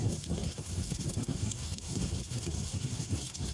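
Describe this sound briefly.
Wire-feed welding arc of a magnetic automatic pipeline welding carriage, crackling steadily as it welds a steel pipe joint.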